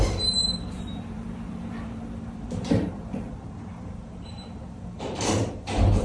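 Several knocks and thuds, about four separate hits plus a quick cluster near the end, with a short high squeak about half a second in.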